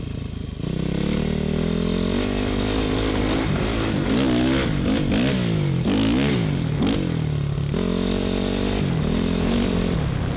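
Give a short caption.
A 2006 Honda CRF450R's four-stroke single-cylinder engine, breathing through an FMF full exhaust system, revving up and falling off again and again as the throttle is worked through the sand. Wind buffets the microphone in gusts.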